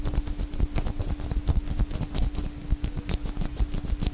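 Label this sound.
keyboard switch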